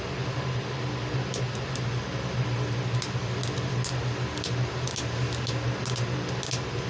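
Small hard plastic clicks and taps from a toy plastic hand mirror with a folding handle being handled, about fifteen at irregular spacing, starting about a second in. A steady low hum sits underneath.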